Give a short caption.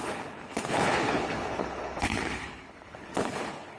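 Celtic Fireworks 'Chemical Romance' multishot cake firing volley after volley of comet and mine shots.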